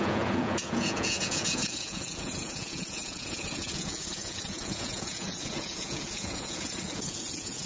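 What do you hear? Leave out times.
A metal ruler's edge being rubbed back and forth on a wet ceramic whetstone, with a steady watery wash like running water.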